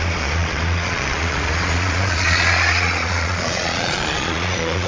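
Diesel engines of two racing truck tractors revving hard at a drag-strip start line, a loud, steady, heavy drone. The thick black smoke from their stacks shows they are running rich under heavy throttle.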